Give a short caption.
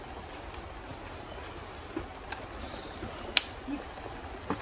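Footsteps on a rocky forest trail with scattered sharp clicks and taps of boots and a trekking pole, over a steady outdoor background with faint high bird calls.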